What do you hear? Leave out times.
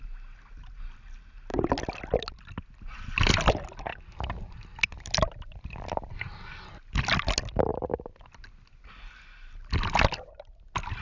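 Water sloshing, gurgling and splashing around a camera held at the waterline, in irregular surges as it dips under the surface and comes back up.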